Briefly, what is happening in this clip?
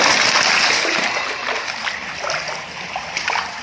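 Water splashing as a large golden rohu thrashes in shallow water.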